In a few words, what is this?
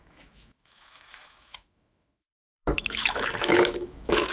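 knife, ice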